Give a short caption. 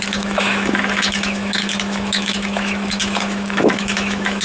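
A hand wrench working rusty steel bolts loose: irregular metallic clicks and clinks.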